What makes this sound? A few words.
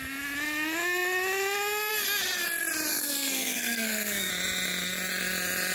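nitro RC engine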